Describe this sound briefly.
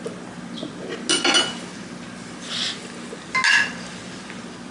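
Domestic cat meowing several times.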